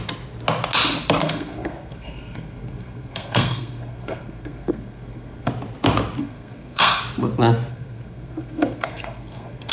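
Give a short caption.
Scattered clicks, knocks and rustles of hands handling plastic smart-home devices and their cables, as a power plug is pushed into a power-strip socket.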